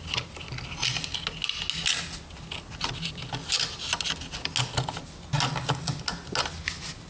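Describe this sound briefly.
Small metal parts of an antique padlock's lever mechanism clicking and tapping as they are handled and fitted.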